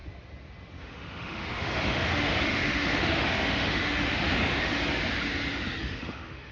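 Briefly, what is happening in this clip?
Electric passenger train passing close by.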